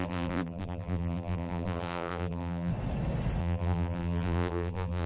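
Shinkansen bullet train carriage noise: a loud, steady low rumble with a few brief knocks mixed in.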